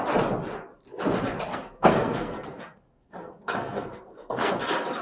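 Long ribbed sheet-metal ceiling panel scraping and rattling against the wooden truss chords as it is pushed up into place, in about six scraping strokes of about a second each.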